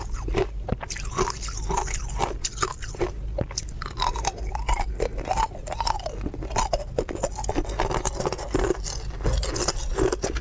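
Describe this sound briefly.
Hard clear ice crunched and chewed between the teeth close to a clip-on microphone, mixed with ice cubes cracked and scraped apart in a silicone tray, a dense run of sharp cracks throughout.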